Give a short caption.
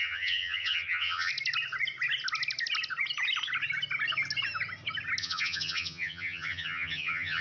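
Yellow-vented bulbuls singing without a break: a dense, busy stream of bubbly chirps and whistles, cut through again and again by short, fast rattling trills.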